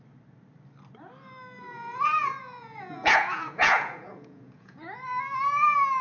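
Cat yowling in a long, drawn-out rising cry, then hissing sharply twice about half a second apart, then yowling again in a long wavering cry: a frightened, defensive cat warning off a threat.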